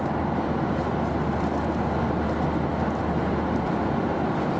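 Steady interior noise of a Boeing 737-800 cruising at 38,000 ft: an even rush of airflow with a low, constant hum from the engines underneath.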